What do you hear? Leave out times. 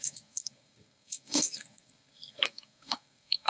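Typing on a computer keyboard: quick runs of light keystrokes.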